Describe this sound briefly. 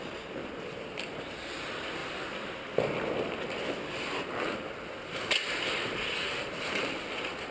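Ice hockey play in an indoor ice arena: skates scraping and carving the ice, with sharp clacks of sticks and puck now and then.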